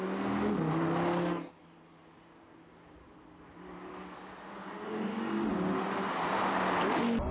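Audi R8 V10 Spyder's naturally aspirated 5.2-litre V10 running loud under throttle, cutting off abruptly about one and a half seconds in. The engine is faint for a couple of seconds, then swells back to full volume as the car comes closer and pulls hard. Near the end another engine comes in abruptly with rising revs.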